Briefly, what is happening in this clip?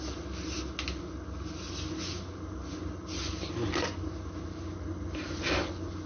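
Plastic parts of a mini cordless vacuum cleaner being handled and fitted together: scattered clicks and knocks, a dozen or so, over a steady low hum.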